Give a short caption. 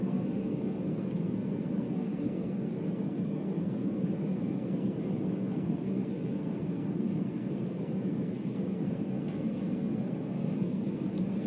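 Steady cabin drone of an Airbus A319's CFM56 turbofan engines and rushing airflow, heard from a seat by the wing during the descent to land, with a low steady hum in it.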